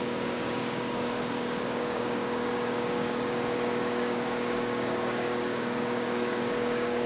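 Evaporative air cooler running: a steady electric motor hum with the even hiss of its fan.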